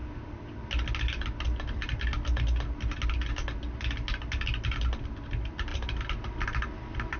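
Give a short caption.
Typing on a BM43 40% mechanical keyboard fitted with Ms Piggy switches: quick, steady runs of key presses and clacks, broken by a few short pauses.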